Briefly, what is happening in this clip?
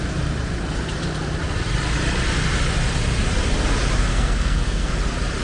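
Busy street sounds: motorcycles and other traffic passing close by, with people's voices.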